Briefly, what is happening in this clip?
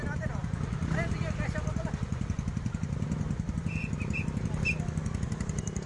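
Motorcycle engine idling with a steady, rapid low pulse.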